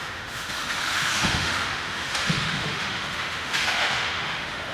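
Ice hockey skates scraping and carving across the ice in swelling hisses, with a sharp click and a couple of low knocks from sticks, puck and boards.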